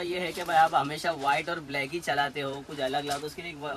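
A man talking steadily in a low voice.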